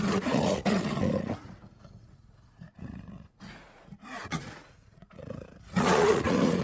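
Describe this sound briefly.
Leopard calling: a series of hoarse calls of uneven loudness.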